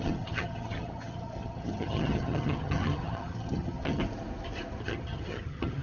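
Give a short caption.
Metal spatula scraping and clanking against a wok as fried rice is stir-fried, with a frying sizzle and a steady low gas-burner roar underneath.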